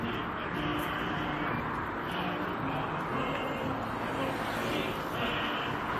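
Steady roar of street traffic with no clear single vehicle standing out.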